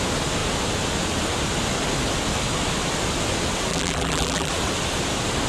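Waterfall pouring down a rock face: a steady, unchanging rush of falling water.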